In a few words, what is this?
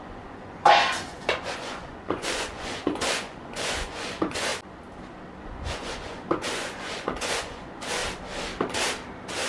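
winnowing tray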